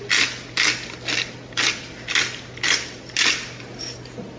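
Hand pepper grinder cracking peppercorns: rasping crunches in an even rhythm of about two twists a second, fading out about three and a half seconds in.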